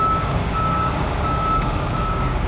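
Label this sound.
truck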